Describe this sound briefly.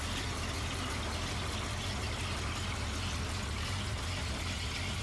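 Ford flathead V8 idling steadily.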